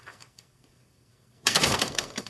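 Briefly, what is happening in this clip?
Footsteps on a hard hallway floor over a low steady hum.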